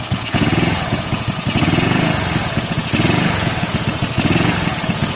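Yamaha Mio scooter's four-stroke single-cylinder engine running at idle just after starting, its low note swelling about once a second. The valve clearance has just been tightened by feel after being found far too loose.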